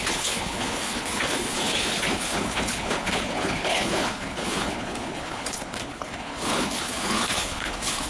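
Scattered light clicks and taps of small tools and metal phone parts handled on a workbench while an iPhone is taken apart, over shop background noise, in a sped-up recording.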